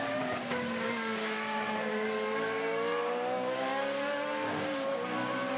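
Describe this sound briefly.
Historic Formula 1 cars' racing engines at high revs, one car after another.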